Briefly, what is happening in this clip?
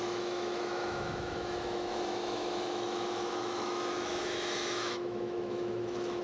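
Conveyor-fed sander running with a steady motor hum while a wooden raised-panel cabinet door is sanded.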